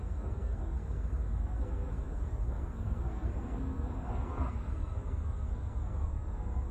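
Outdoor ambience at an open hilltop: a steady low rumble with a faint background haze and no distinct events.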